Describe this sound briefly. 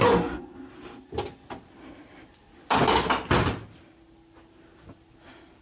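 Metal oven rack with a cast iron skillet on it pushed into the oven, rattling.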